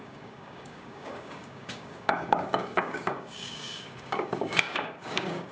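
Planed hardwood strips knocking and clattering against each other and on a plywood workbench as they are set down and pushed together side by side. The knocks come in two clusters about two seconds apart, with a brief high squeak between them.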